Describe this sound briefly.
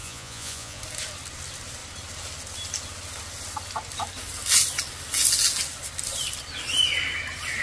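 Chickens clucking on and off, with several brushing strokes of a grass broom sweeping concrete steps.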